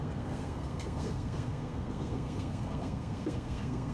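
Steady low hum and rumble inside a Tama Monorail car standing at a station platform, with a faint short knock about three and a half seconds in.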